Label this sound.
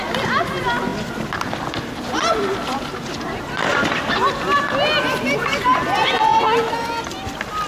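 hockey match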